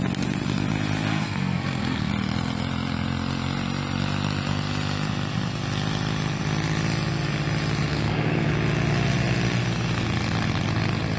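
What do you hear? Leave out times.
A small off-road vehicle's engine running and revving as it rides over dirt, its pitch rising and falling with the throttle.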